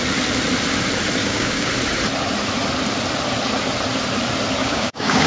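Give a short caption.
Steady rush of a shallow forest stream running over rocks, with water sloshing through a woven bamboo basket as it is dipped and rinsed in the stream.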